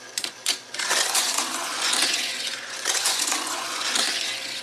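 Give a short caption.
Die-cast toy cars clattering and rolling on a plastic toy race track.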